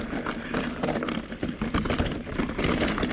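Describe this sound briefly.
Orbea Occam full-suspension mountain bike descending a rocky trail at speed: tyres crunching over loose stones and rock, with the bike rattling and wind noise on the camera microphone.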